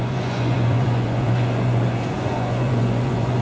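Class 47 diesel locomotive approaching under power: its Sulzer V12 engine is a steady low drone, growing gradually louder as it nears.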